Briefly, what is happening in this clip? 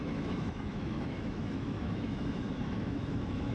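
BNSF diesel freight locomotives sound their multi-note horn for the grade crossing: a long blast, a short one and another long one, over the low drone of the engines.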